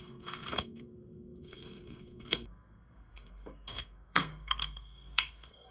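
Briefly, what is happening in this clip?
Crinkling, tearing handling noises over a steady low hum as fried snacks are handled.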